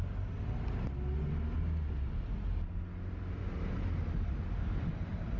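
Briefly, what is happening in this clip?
Cabin noise inside a moving taxi: a steady low rumble of engine and road noise.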